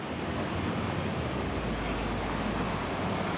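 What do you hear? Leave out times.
Busy city street traffic.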